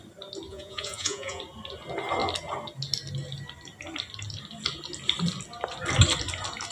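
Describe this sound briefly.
Thick chicken curry gravy in a kadai simmering faintly on a very low flame.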